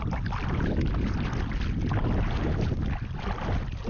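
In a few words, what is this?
wind noise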